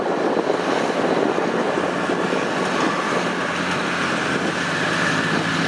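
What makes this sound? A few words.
combine harvester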